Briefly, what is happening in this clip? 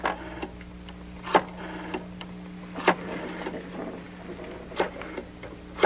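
Rotary telephone being dialled.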